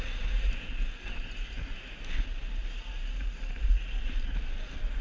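Wind buffeting a helmet-mounted camera's microphone while a BMX bike is raced around a dirt track: an uneven low rumble with a steady hiss above it.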